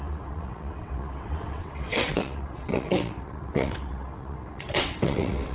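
Handling noise on a breadboard: about half a dozen sharp clicks and taps as jumper wires and a small amplifier module are pulled off and handled, over a low steady hum.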